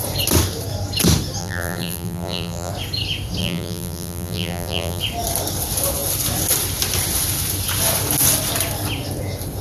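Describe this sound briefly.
A machete chopping woody brush stems near the ground.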